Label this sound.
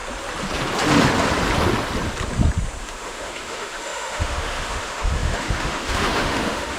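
waves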